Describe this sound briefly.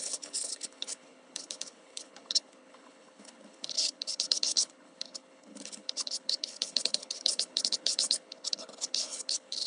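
Sped-up scraping of a plastic card spreading acrylic paint across illustration board.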